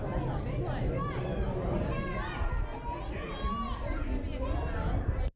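Crowd babble of children's voices, chattering and calling out over each other, with high-pitched excited calls in the middle.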